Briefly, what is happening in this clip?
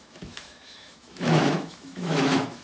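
Hands rubbing salt and brown sugar into raw eel fillets on a board: faint rubbing.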